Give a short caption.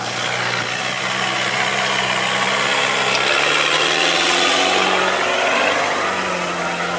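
Engine of a modified UAZ off-roader on oversized tyres running at low revs as it crawls through grass.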